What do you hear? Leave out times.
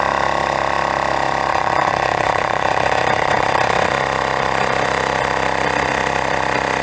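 Ferrex mini air compressor running steadily as it pumps up a flat bicycle tyre toward about 40 psi.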